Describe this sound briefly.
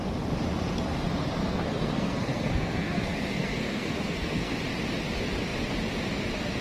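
Steady rushing of a cold lahar, a fast-flowing volcanic mudflow of water and sand, running down a river bed.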